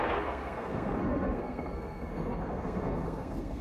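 A thunderclap followed by a long rolling rumble of thunder that slowly fades.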